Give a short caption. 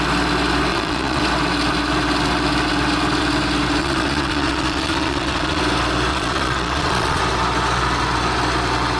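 Vertical milling machine running, its spindle turning an end mill that machines the bosses on a bronze steam manifold casting: a steady motor hum with a constant whine and no distinct knocks.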